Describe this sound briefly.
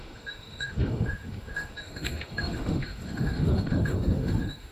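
A bird dog's bell collar ringing in irregular little jingles as the dog hunts through the cover. The louder sound is the low rustle and thump of footsteps through brush.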